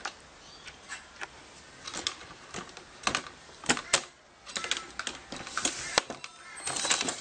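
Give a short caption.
Irregular clicks and knocks of a camera tripod being gripped and shifted, handled close to the camera.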